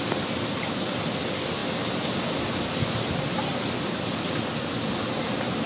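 A steady, high-pitched insect chorus: a continuous shrill buzz of singing insects.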